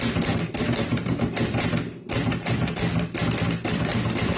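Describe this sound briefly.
Olivetti Lexikon 80 manual typewriter being typed on: a fast, continuous run of keystrokes.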